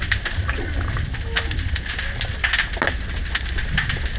Kissamos, Crete, underwater at the abandoned ship
hydrophone in the waters right at the abandoned ship